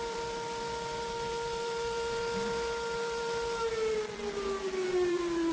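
Warning siren sounding one loud, steady tone, then falling steadily in pitch over the last two seconds.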